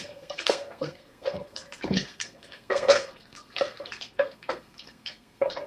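Irregular soft rustling and scuffing, a rapid series of short scrapes, from kittens being handled and rubbed on a towel and moving about on a rubber floor mat.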